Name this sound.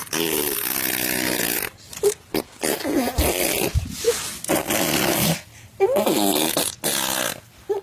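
baby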